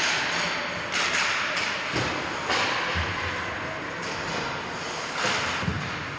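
Ice hockey skates scraping and carving the ice close by, in repeated short hissing strokes, with sticks and the puck clacking and a couple of dull thuds about two and a half and five and a half seconds in.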